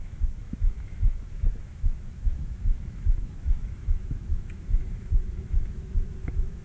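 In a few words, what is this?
thumping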